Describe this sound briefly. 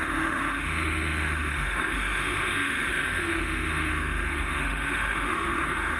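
Race-car engine heard from inside the cockpit, loud and continuous. Its revs climb and fall over and over.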